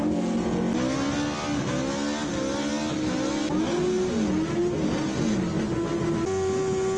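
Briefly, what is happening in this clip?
Two motorcycles doing burnouts: their engines revving hard, the pitch climbing and dropping again and again, over the hiss and squeal of rear tyres spinning on the ground.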